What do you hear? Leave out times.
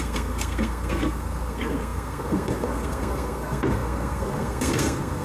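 Scattered metal clunks, knocks and creaks from a folding scissor-style duck blind frame being raised and pinned on an aluminum john boat.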